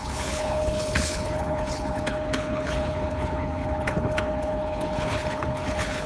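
Small single-screw palm kernel oil press running with a steady whine, with scattered sharp clicks and rattles of hard palm kernels against metal.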